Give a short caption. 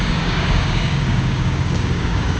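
Street traffic.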